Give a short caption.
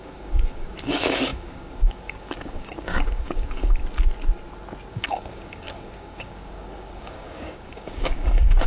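Close-miked eating of tteokbokki with melted cheese: wet chewing with soft low thumps in several runs.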